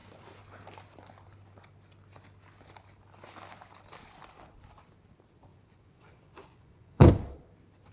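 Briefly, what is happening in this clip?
Three dull thunks spread through otherwise quiet light rustling.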